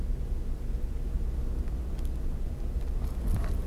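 Steady low hum of a quiet room with a few faint light clicks of jewelry pliers and small chain links being handled, two or three of them in the second half.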